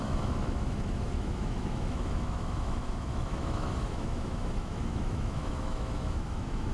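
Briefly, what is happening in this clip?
Yamaha WR250R's single-cylinder engine running as the motorcycle is ridden along, under heavy wind noise on the microphone.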